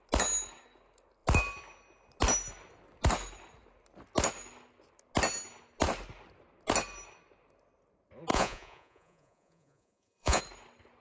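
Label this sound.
gunshot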